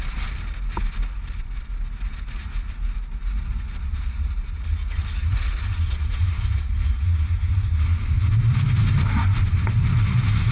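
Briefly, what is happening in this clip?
Wind buffeting an action camera's microphone.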